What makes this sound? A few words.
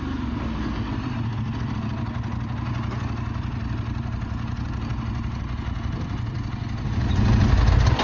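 motorcycle engine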